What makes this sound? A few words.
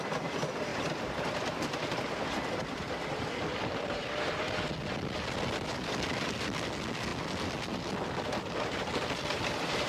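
roller coaster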